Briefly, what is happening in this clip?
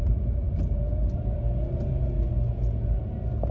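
A car driving along a road: a steady low rumble of engine and tyres.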